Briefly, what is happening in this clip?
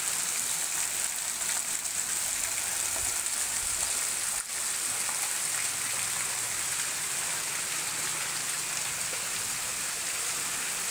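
Heavy rain pouring steadily on a yard, roof and veranda: a loud, even, dense hiss.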